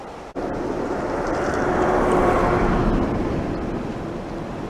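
A passing vehicle: a steady engine hum with broad road or air noise that swells to a peak about halfway through and slowly fades. It starts abruptly about half a second in.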